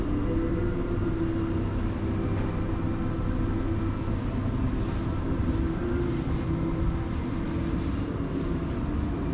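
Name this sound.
room tone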